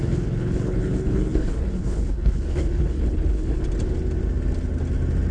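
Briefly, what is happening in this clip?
Four-wheel drive's engine and tyres heard from inside the cab while driving a sandy track, the engine note rising and falling with speed.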